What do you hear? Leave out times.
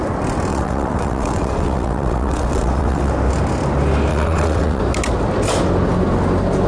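Street traffic ambience heard from a moving bicycle.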